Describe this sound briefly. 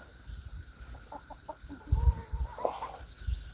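A flock of chickens clucking quietly as they forage.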